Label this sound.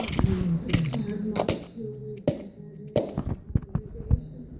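handling noise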